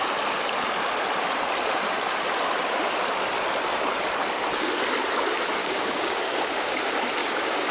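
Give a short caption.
Shallow, rocky river running over stones and riffles: a steady rush of water.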